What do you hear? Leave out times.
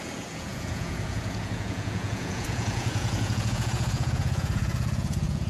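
A motor vehicle engine running with a low rumble.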